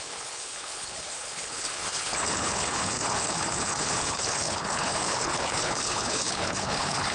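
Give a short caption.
ECHO RB-100W walk-behind salt spreader pushed over asphalt, getting steadily louder as it comes closer: a rattling grind from its toothed agitator churning the rock salt in the hopper, the sound of a spreader that is hard to push when full.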